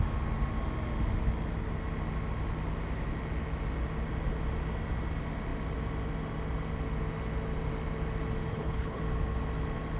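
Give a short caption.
Aerial ladder truck's engine and hydraulic system running steadily as the ladder is operated, a continuous mechanical drone with a few steady tones.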